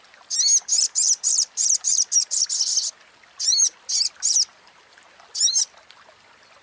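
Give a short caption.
Olive-backed sunbird (sogon) giving its crecetan chatter: sharp, high chirps.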